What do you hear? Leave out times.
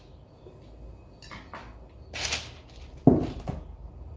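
Kitchen utensils handled while thick cake batter is spooned with a silicone spatula from a ceramic mixing bowl into a lined square springform tin: a few short knocks and scrapes of spatula, bowls and tin.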